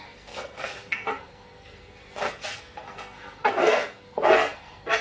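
Irregular knocks and scrapes of dishes and utensils being handled, a few short ones and then two longer, louder ones near the end.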